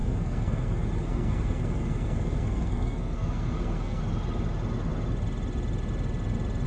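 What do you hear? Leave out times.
Helicopter in flight heard from inside the cabin: a steady drone of rotor and engine with a few faint steady tones, its upper part shifting slightly now and then.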